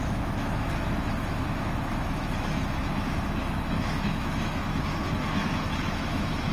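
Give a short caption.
SNCF BB 69400-class diesel locomotives passing with the Mauzin track-recording car: a steady low diesel engine drone.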